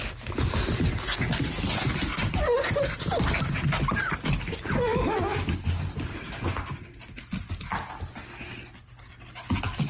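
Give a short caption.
F1b goldendoodle puppy playing on a blanket and dog bed on a tile floor: irregular scuffling and puppy sounds.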